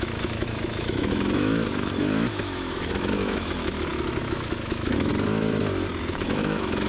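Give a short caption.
KTM 300 XC two-stroke dirt bike engine being ridden off-road, revving up and down again and again, its pitch rising and falling with the throttle.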